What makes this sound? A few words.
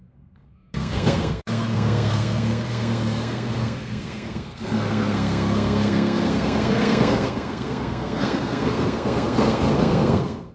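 power tool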